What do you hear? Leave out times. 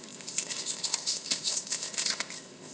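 Plastic clicking and rattling as a GoPro Hero 3 camera and its black plastic mount are handled and pressed at, trying to release the camera.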